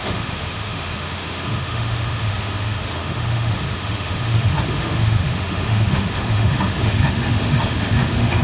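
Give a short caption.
GE U23B diesel-electric locomotive's engine starting from cold.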